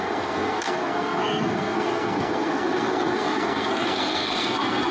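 Tram running on the new track, measuring car 5521, its rumble growing steadily louder, with one sharp click about a second in.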